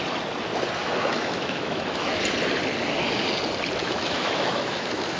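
Waves washing against the granite blocks of a jetty, a steady, even wash of water.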